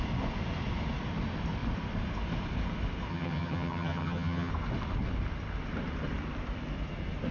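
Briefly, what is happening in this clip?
EN57 electric multiple unit passing along the platform, its wheels clattering over the rail joints.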